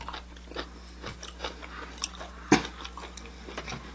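A man chewing and biting a mouthful of food close to the microphone, with many small, irregular wet clicks and crackles and one sharper click about two-thirds of the way through, over a steady low hum.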